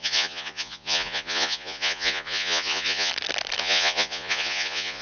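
Foil packaging bag crinkling and crackling in the hands as it is unwrapped to get an LED headlight bulb out. It is an irregular, dense crackle that stops near the end.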